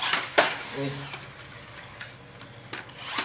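Small plastic friction-powered toy dump truck pushed along a tabletop to charge its flywheel, then rolling free: a steady low whirr from its gearing, with plastic clicks and knocks as the wheels are pressed and scraped on the table.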